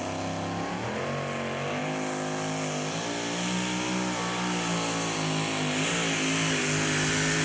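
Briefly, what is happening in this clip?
Supercharged engine of a two-wheel-drive pulling truck at full throttle, dragging the weight-transfer sled. Its pitch climbs and wavers.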